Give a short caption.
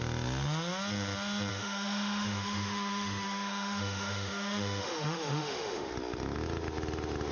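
Stihl 046 Magnum two-stroke chainsaw cutting through a Sitka spruce log at full throttle, its engine pitch sagging and recovering as the chain bites.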